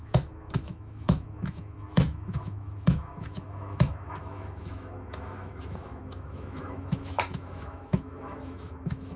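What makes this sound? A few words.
tapping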